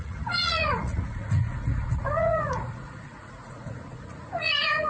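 Kitten meowing three times: a falling meow about half a second in, a shorter arched meow in the middle, and a longer falling meow near the end. There is a light knock between the first two meows.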